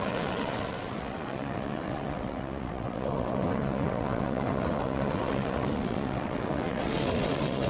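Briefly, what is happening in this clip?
Ocean surf breaking close to shore, waves crashing and washing up the sand in several swelling surges.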